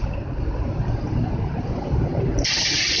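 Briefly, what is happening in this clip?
Handling noise from a frosted cake on a cardboard cake board being lifted and moved by hand: irregular bursts of quick scrapes, rustles and clicks, with a low rumble between them.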